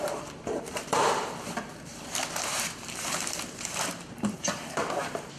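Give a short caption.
Ring binders being handled in a metal shelving cabinet: rustling and scraping with a few sharp knocks.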